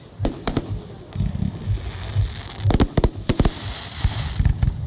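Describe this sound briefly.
Aerial firework shells bursting overhead in quick succession.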